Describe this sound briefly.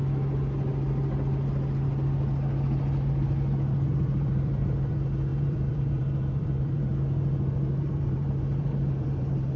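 Helicopter engine and rotor drone heard inside the cabin: a loud, steady low hum with fainter overtones.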